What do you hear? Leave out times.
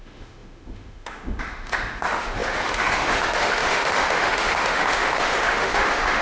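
Audience applauding to welcome the singers onto the stage.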